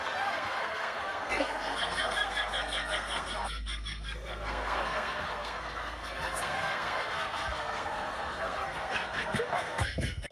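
People laughing, snickering and chuckling, with the sound changing abruptly about one and a half seconds in and again near the end.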